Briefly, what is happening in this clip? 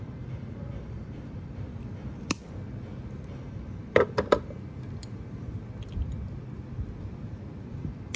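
Sharp metal clicks and taps of hand pliers and thin steel wire being handled on a tabletop.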